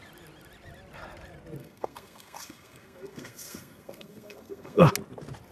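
Mostly quiet: faint wind and water noise, with one short, loud vocal exclamation that falls in pitch about four and a half seconds in.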